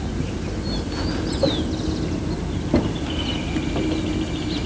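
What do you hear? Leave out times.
Outdoor lakeside ambience: a steady low wind rumble with a few faint bird chirps and three short soft knocks.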